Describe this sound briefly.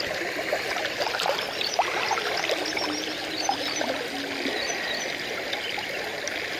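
Steady sound of flowing, trickling water.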